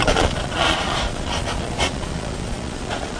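A small paintbrush scrubbing dry weathering pigment powder onto a model building's shingled roof: a few quick scratchy strokes in the first second, then faint soft brushing.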